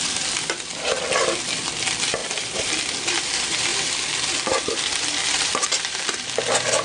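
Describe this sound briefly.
Chopped garlic sizzling in oil in a metal wok, with a spatula clicking and scraping against the pan.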